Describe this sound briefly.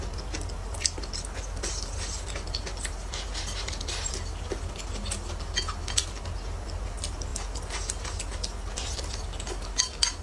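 Wooden chopsticks clicking and scraping irregularly against a ceramic plate as food is picked up, with close-miked chewing, over a steady low hum.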